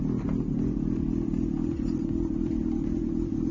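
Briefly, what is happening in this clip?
Yamaha FZ6's 600 cc inline-four idling steadily through a newly fitted universal aftermarket slip-on silencer on a dual mid pipe.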